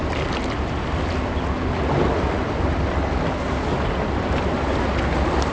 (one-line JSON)
{"title": "漁福漁港, Hsiao Liouciou Island - Small pier", "date": "2014-11-01 16:15:00", "description": "Waves and tides, Small pier\nZoom H2n MS +XY", "latitude": "22.35", "longitude": "120.39", "timezone": "Asia/Taipei"}